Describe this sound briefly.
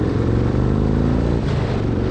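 Harley-Davidson motorcycle's V-twin engine running under way, with heavy wind noise on the microphone.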